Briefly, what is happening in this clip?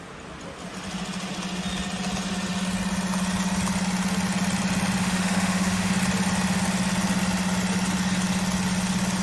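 JAGKING JK-5330D direct-drive industrial sewing machine running at a steady speed, stitching a zipper onto a leather strip.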